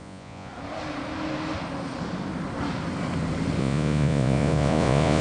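V8 Holden Commodore rally car approaching hard on a gravel road, its engine note growing steadily louder and peaking near the end as it slides past, with the rush of tyres on loose gravel.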